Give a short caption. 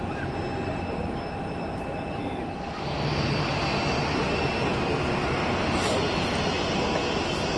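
Jet engines of an Airbus A320-family airliner running as it rolls along the runway.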